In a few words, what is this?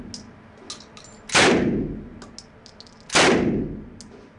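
submachine gun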